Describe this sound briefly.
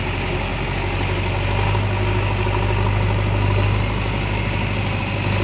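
JCB 3DX backhoe loader's diesel engine running steadily while the front loader works.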